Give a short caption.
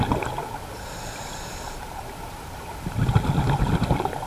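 Scuba diver breathing through a regulator underwater.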